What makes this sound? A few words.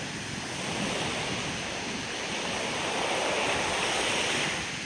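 ocean waves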